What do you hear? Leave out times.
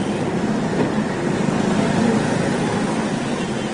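Steady engine and road noise of a moving car, heard from inside its cabin, with the traffic around it.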